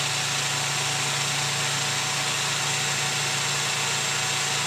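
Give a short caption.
A machine running steadily at an even speed: a constant low hum with a hiss over it, with no change in speed or load.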